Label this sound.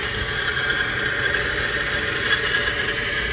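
machine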